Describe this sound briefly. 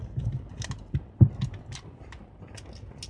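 Scattered sharp clicks and rustling handling noise from a Canon A-1 35 mm film SLR being loaded with a film cartridge.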